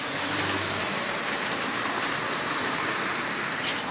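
Steady rushing noise of a heavy vehicle passing close by, with a low hum in the first second.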